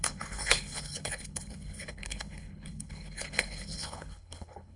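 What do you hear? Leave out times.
Small cardboard ink box being handled and opened and a glass fountain pen ink bottle taken out of it.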